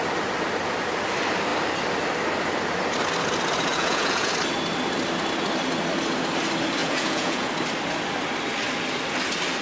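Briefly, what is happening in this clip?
British Rail diesel locomotives on the move.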